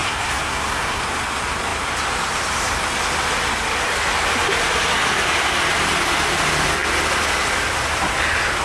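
City road traffic: a steady hiss of passing cars, swelling a little about halfway through as a vehicle goes by.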